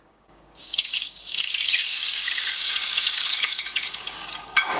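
Hot fine silver casting quenched in a bowl of water, sizzling with a loud, steady hiss of boiling water and steam that starts suddenly under a second in; a single light tap of the tongs near the end.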